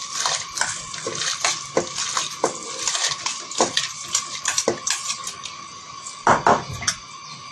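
Whole black masoor lentils rattling as they are scraped with a spoon off a steel plate into a steel pot of just-boiled water, with many small clicks and knocks of metal on metal. Two louder knocks come about six seconds in.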